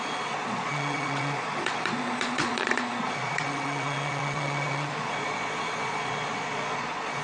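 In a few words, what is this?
3D printer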